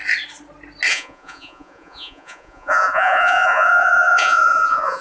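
A rooster crowing once: a single long call of about two seconds, starting about three seconds in and dropping in pitch as it ends. Before it come a couple of short knocks, the sharpest about a second in.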